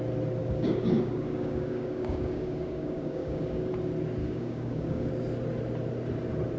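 Steady machine hum made of several constant tones over a low drone, the kind of steady hum that building ventilation or equipment gives off in a small room.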